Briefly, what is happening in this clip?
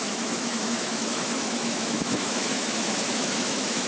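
Hurricane winds and driving rain: a loud, steady rushing noise, with a faint low hum underneath.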